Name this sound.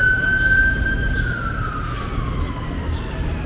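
siren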